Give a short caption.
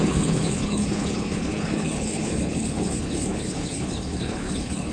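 Outdoor roadside ambience: a steady low rumble and hiss with a run of faint, evenly repeating high chirps.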